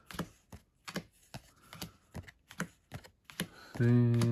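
Pokémon trading cards being flicked through by hand, each card snapping against the stack as it is moved to the back, about three to four crisp clicks a second. Near the end a man's voice comes in with one long held sound, louder than the cards.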